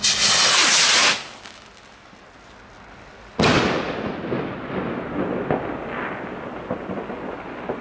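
A firework lifts off with a loud hiss lasting about a second, then bursts with a sharp bang about three and a half seconds in that echoes away, followed by a few small scattered pops as the stars spread.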